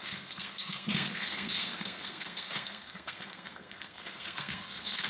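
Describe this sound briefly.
Six-week-old Labradoodle puppies eating dry kibble from a stainless steel bowl set on newspaper: irregular crunching and clicking of kibble against the metal, with small paws rustling the paper.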